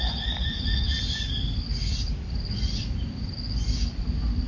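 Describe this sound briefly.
High, steady insect trill, cricket-like, pulsing evenly with brief breaks.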